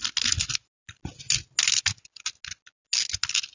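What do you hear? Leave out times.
Acrylic beads clicking against each other and the clear plastic compartment tray as fingers pick through and sort them.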